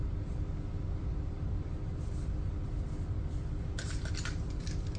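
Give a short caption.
Packaging being handled: scattered clicks and rustles of cardboard and plastic as a utility knife slits a small box's seal and a plastic case is opened, over a steady low hum.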